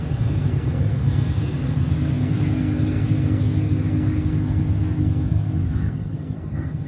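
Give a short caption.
A motor vehicle passes nearby.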